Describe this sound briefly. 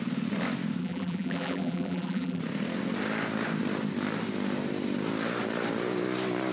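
Trail motorcycle engines revving hard, the revs rising and falling.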